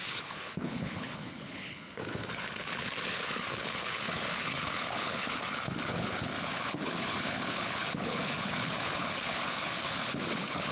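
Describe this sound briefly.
TNT Global Lights ground-fountain firework spraying sparks: a steady hiss with scattered sharp pops.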